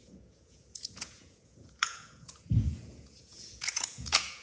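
Handling noise: light clicks and taps of plastic Play-Doh tubs and toy figures being moved about on the floor, with a dull thump a little under three seconds in.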